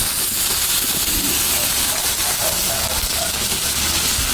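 Boneless chicken thighs sizzling on a hot Blackstone flat-top griddle as they are turned with tongs: a steady frying hiss that rises a little right at the start, with a few faint clicks.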